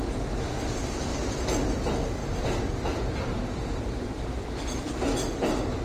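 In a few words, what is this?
subway train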